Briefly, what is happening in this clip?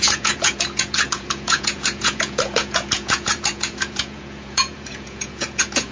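Metal fork beating raw eggs in a small glass bowl.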